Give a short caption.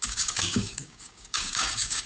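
A deck of tarot cards being shuffled by hand: quick bunches of rustling, snapping card strokes with short pauses between them.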